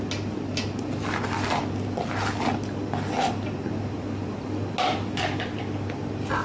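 Light clicks and rustles of a hand scooping raisins from a plastic bowl and scattering them over cooked rice in a metal rice-cooker pot, with one sharper click about five seconds in, over a faint steady hum.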